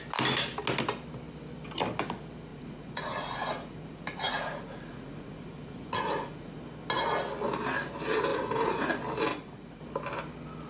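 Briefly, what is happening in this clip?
Kitchen utensils and cookware clinking and scraping.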